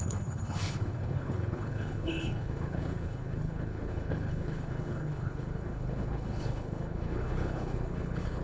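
Bajaj Dominar 400's single-cylinder engine running steadily at low speed through narrow lanes, close up from the rider's seat, with other motorcycles riding just ahead.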